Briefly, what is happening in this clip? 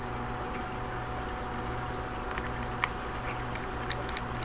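A steady electrical hum and hiss, with a scattering of faint small clicks from a small screwdriver working screws out of the Syma X5 quadcopter's plastic body.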